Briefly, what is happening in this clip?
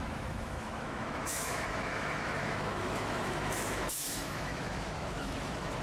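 Scania fire engines driving past one after another, their diesel engines running steadily over road noise.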